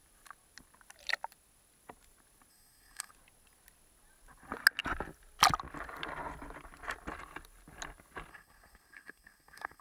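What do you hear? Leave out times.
Water sloshing and gurgling around a camera held under the lake surface, with scattered sharp clicks and knocks of the camera against the dock.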